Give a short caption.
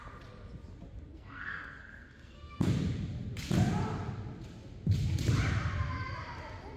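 Kendo bout: fencers giving long, drawn-out kiai shouts, with about five sharp cracks and thuds of bamboo shinai strikes and stamping feet on the wooden gym floor.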